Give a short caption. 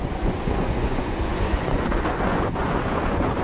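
Onboard sound of a go-kart driven hard: steady motor noise mixed with wind buffeting the microphone, the motor's pitch rising and falling with speed.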